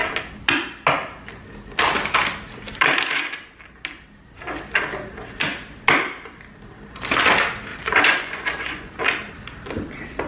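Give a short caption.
A deck of oracle cards being handled and shuffled by hand: an irregular run of brief swishes from cards sliding against each other, broken by several sharp taps and clicks.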